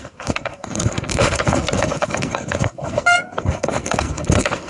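Bicycle rattling and clattering as it is wheeled over a bumpy dirt path, in a quick run of irregular knocks, with a brief squeak about three seconds in.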